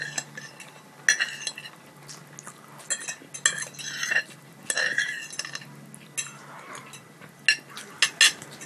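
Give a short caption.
Cutlery clinking and scraping against a plate while someone eats, in irregular sharp clinks, a few of them ringing briefly.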